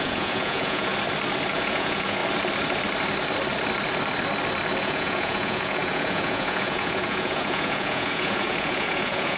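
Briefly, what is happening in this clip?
Print-finishing machinery running: a steady, dense mechanical noise of paper-handling machines at work, with no pause.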